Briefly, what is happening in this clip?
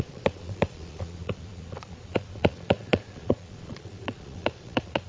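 Stylus tip clicking against a tablet screen while handwriting words.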